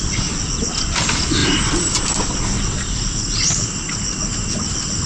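Steady high-pitched insect chirring, as of crickets, with a few short rising chirps. A few sharp wooden knocks come about a second and one and a half seconds in as a bamboo lattice panel is handled.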